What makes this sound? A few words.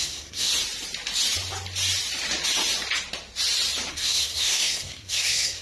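broom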